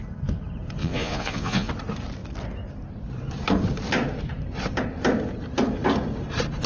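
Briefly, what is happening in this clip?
Irregular clicks, knocks and light rattling of parts being handled as a replacement fan control board is fitted back into a mini-split unit.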